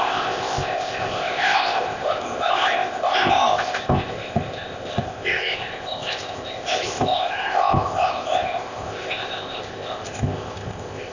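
Boxing ring sounds: a few dull thuds of punches and boxers' footwork on the canvas, under short shouts from the corners and crowd.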